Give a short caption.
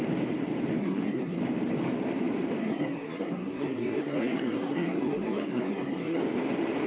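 Train carriage running steadily along the track, heard from an open window.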